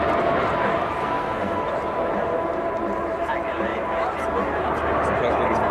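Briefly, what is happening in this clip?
Alenia C-27J Spartan's twin Rolls-Royce AE 2100 turboprops during a fast, low display pass.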